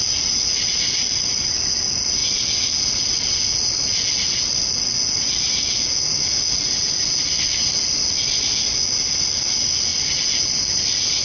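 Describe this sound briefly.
Night insects, crickets, trilling steadily in a high pitch.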